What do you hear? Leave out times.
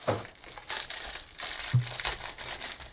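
Foil trading-card pack wrapper being torn open and crinkled in the hands, a crackling rustle with two soft thumps from handling the box.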